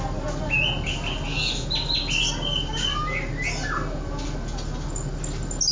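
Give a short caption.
Caged long-tailed shrike (pentet) singing.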